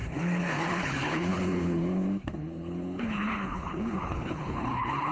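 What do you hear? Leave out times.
Toyota Celica GT-Four rally car's turbocharged four-cylinder engine revving, its pitch repeatedly climbing and dropping.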